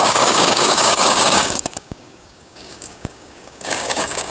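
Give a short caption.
A paper journal being rubbed and scraped against dirt and rock, a dense gritty scratching and crackling in bouts.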